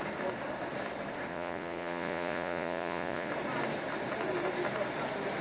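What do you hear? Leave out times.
Passenger train running at speed, heard from inside the carriage: a steady rushing rumble of wheels on the track, with faint passenger voices in the background.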